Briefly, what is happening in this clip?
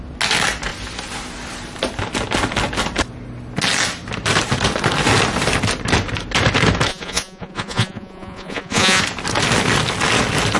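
Plastic zip-top freezer bags being handled and sealed: crinkling plastic and quick runs of clicks as the zipper seal is pressed shut, with frozen fruit pieces dropping into a bag.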